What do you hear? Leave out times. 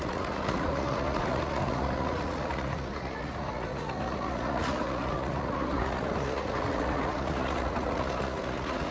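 Steady hum of a busy indoor shopping concourse, with a murmur of distant voices.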